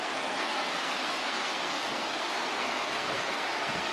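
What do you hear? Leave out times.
Steady rush of a tall waterfall plunging into its pool, with the muddy river rushing through the gorge below.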